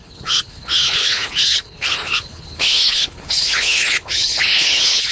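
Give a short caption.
Recorded mongoose (garangan) lure call: harsh, high-pitched calls repeated over and over with only short breaks between them, a call played to draw mongooses in.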